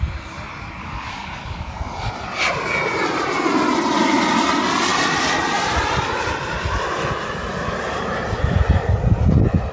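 Radio-controlled model HondaJet flying past, its jet engine noise swelling to a peak about halfway and then fading as it moves away.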